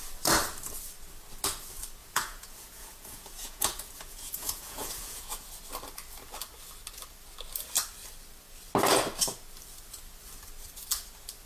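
Cardboard handling noises from a small National Treasures football card pack box being pulled out of its hobby box and opened by hand. Scattered sharp taps and scrapes of cardboard, the loudest a short scrape about eight and a half seconds in.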